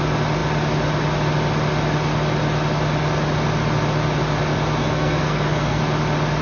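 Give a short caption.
Trane XR central air conditioner's outdoor condenser unit running steadily: a constant low hum under the even rush of the spinning condenser fan.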